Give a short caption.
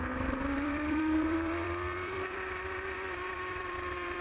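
Kawasaki ZX-6R's inline-four engine running hard at high revs, heard from a camera on the bike, with wind buffeting the microphone. The engine note holds fairly steady.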